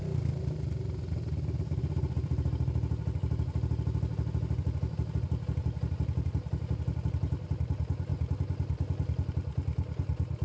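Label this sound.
motorcycle engine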